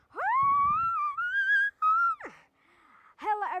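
A child's high-pitched voice: a long rising shout, then a shorter one that drops off sharply, before ordinary speech starts near the end.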